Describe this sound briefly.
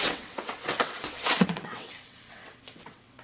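A cardboard shipping box being cut open with a utility knife and its walls pulled down.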